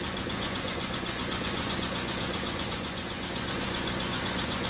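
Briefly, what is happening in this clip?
A pump runs steadily with a fast, even pulsing as it drives an 8-ton hydraulic ram pushing a keyway broach.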